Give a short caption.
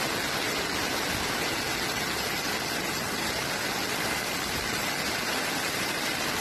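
Heavy rain and rushing floodwater, a steady hiss and rush of water that changes in character a few times as the footage switches between scenes.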